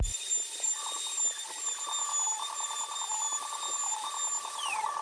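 Plunge router running with a steady high-pitched whine as it flattens a wooden slab; the whine falls in pitch about five seconds in as the router winds down.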